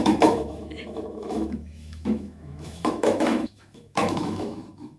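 Clear plastic cups being flipped and knocking onto a tabletop in the flip-the-cup challenge, in several short, irregular clattering bursts.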